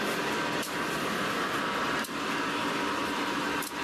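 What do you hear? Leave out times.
Union Pacific diesel freight locomotives, GE C44-9W and EMD SD60M units, rolling slowly past at close range: a steady engine and cooling-fan drone with a faint high whine and scattered sharp clicks.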